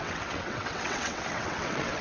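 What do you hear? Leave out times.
Wind on the microphone and the rush and splash of water from an inflatable boat's hull and wake as it runs under a near-silent 10 kW electric outboard.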